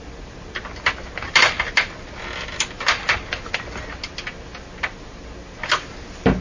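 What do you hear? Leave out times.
Scattered clicks and taps of a screwdriver working screws out of a plastic stereo cabinet and hands handling the case.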